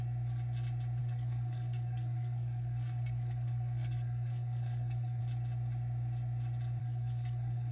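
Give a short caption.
Vacuum investing machine's pump running with a steady low hum, holding vacuum on the bell jar over the freshly poured investment flasks after the investment has risen and dropped.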